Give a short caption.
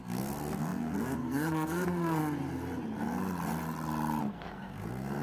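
Demolition derby cars' engines revving hard, more than one at a time, their pitch rising and falling as the cars accelerate.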